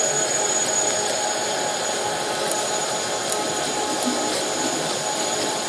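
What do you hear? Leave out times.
Tevo Black Widow 3D printer running while it prints the first layer: a steady whir from its cooling fans with a constant high whine from the stepper motors driving the hotend.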